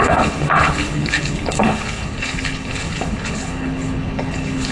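Hand mixing and squeezing a wet mash of grated cabbage, carrot and cornflour in a glass bowl, with a few sharp clicks against the bowl in the first two seconds.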